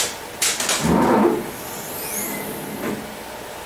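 The lid of a CO2 laser engraver's cabinet is handled and lifted open. A couple of short rustles are followed by the loudest bump-and-rustle about a second in. Faint high squeaky glides come as the lid rises.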